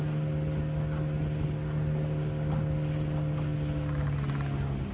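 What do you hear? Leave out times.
Motorboat engine running steadily.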